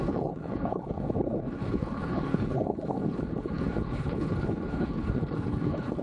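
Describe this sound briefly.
Veteran Sherman S electric unicycle riding at a steady speed: its hub motor gives a steady whine of several tones over a loud rush of wind and road noise.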